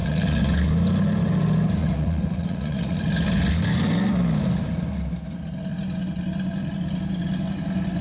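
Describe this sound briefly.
Performance-built Ford 302 V8 with Hooker headers and dual exhaust idling steadily.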